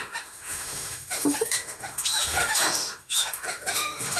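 Kakariki hen shifting and working in the wood-shaving nest litter around a hatching egg: scratchy rustles and light taps, with a few short high peeps from the nest, the clearest about two and three seconds in.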